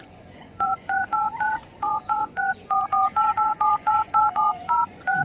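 Mobile phone keypad tones as a number is dialed: a quick run of about eighteen short two-note beeps, some four a second, one per key press.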